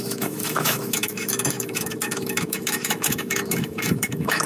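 Light, irregular metallic clicks and clinks from a metal antenna mounting bracket and its threaded U-bolts being handled on a metal mast pipe, over a steady low hum.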